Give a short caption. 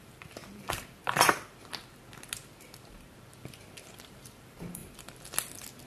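Pink fluffy slime with googly eyes mixed in being kneaded and stretched by hand, giving short, irregular squishes and pops.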